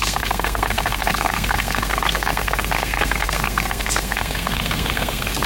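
A dense, rapid, irregular clatter of small hard objects rattling, steady in level with a few sharper clicks.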